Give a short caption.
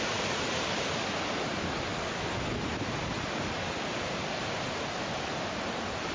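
Water pouring over a wide, low river cascade in spate.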